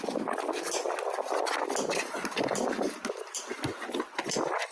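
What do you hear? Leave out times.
A basketball bouncing on a concrete court as it is dribbled, mixed with sneakers scuffing and shuffling: a run of irregular sharp thumps and scrapes.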